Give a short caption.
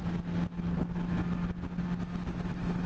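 Motorcycle engine running at a steady cruising speed on the highway, heard from on board, with wind noise over the microphone.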